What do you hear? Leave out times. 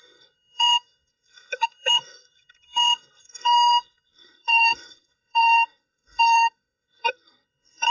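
Metal detector beeping as its coil is swept over a target. About a dozen beeps come at uneven intervals, all at one mid pitch, some short and some held longer, with a few brief lower-pitched chirps among them.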